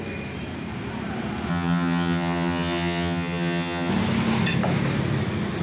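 A motor vehicle's engine rumble swelling gradually as it comes closer, loudest about four and a half seconds in and then easing off, with a single sharp metallic click at its peak.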